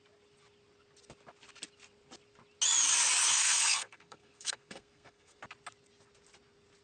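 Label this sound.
circular saw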